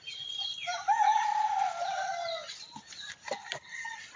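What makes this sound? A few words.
rooster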